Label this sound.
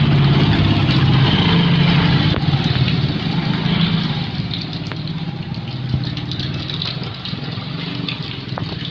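motorcycle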